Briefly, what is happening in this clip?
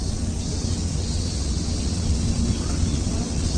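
Steady chorus of summer cicadas, a continuous high-pitched shrill with a faint pulsing, over a low steady background rumble.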